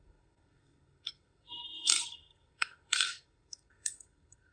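Small metal clamp being worked off a hot glue gun's aluminium heater nozzle by hand: a handful of light metallic clicks and scrapes, with a short ringing scrape about two seconds in and the sharpest clicks about three seconds in.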